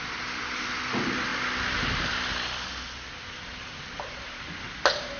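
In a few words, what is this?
workshop activity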